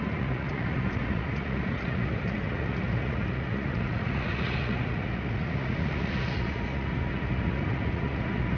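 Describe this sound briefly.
Steady engine and road drone heard from inside a moving vehicle's cabin, with a thin, constant high whine over it.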